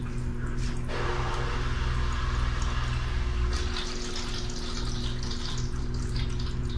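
Aquarium filter running: a steady trickle of water with a constant low hum, while fabric rustles as a shirt is handled.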